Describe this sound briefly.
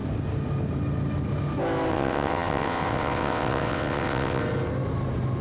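BNSF freight locomotive horn sounding four blasts, long, long, short, long: the grade-crossing warning.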